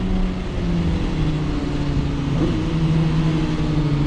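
Suzuki GSX-R1000 inline-four engine running at speed under way, its note slowly falling as the bike decelerates, with wind rushing over the microphone.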